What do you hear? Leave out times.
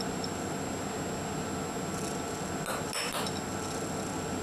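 Small metal ball toy on a string clinking and rattling as a kitten bats it about on a wooden parquet floor.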